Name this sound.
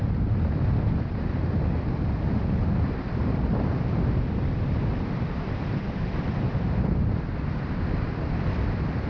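wind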